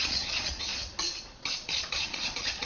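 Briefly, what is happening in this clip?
Wire whisk beating thick barbecue sauce and grape jelly in a glass mixing bowl: a fast, faint run of scraping clicks as the wires strike the bowl.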